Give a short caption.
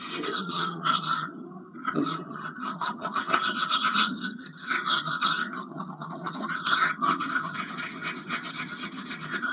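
Manual toothbrush scrubbing teeth in quick, uneven strokes.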